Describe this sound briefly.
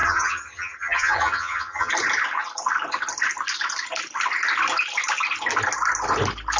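Water falling from a small tiered garden fountain and splashing into its basin in a steady, crackly trickle.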